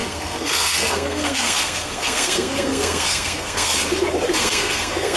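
Doves cooing over and over in low, soft, rising-and-falling coos, over short rustles and scratches about once a second from hands working tie wire and coconut husk.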